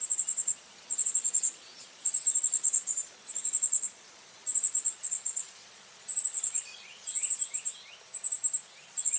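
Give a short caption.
Insects trilling at a high pitch in short, irregular bursts, over and over.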